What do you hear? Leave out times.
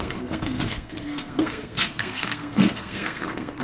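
Card stock being handled and pressed down by hand: light rustling with scattered small taps and clicks as a glued paper binding is set in place.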